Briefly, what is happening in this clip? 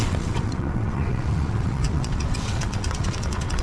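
Electric fat-tire bike riding on pavement: a steady low rumble of wind on the microphone and 20 x 4 inch CST Big Boat tires rolling.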